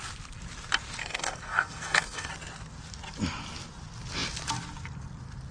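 Gloved hands breaking apart clods of freshly dug clay soil: crumbling and scraping, with several short sharp crunches spread irregularly.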